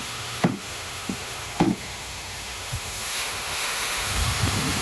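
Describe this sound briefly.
Metal spoon clanking sharply against a large aluminium cooking pot, about ten scattered knocks, as seasoned meat is mixed and stirred in it, over a steady hiss.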